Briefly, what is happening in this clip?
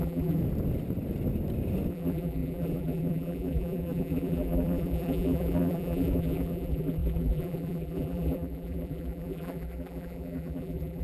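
Wind buffeting the microphone of a skier's action camera during a fast downhill run: a loud, deep rumble that swells and eases several times as the speed changes.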